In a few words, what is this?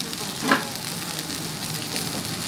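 frying meat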